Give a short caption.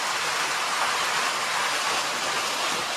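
Tin-plate O-gauge electric model trains running on three-rail metal track: a steady rolling rattle of metal wheels on the rails.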